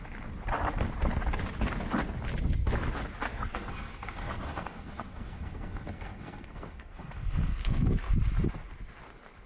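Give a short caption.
Mountain bike riding down a dirt trail: tyres rolling over dirt and rock, with knocks and rattles over bumps and wind rushing over the camera's microphone in repeated surges.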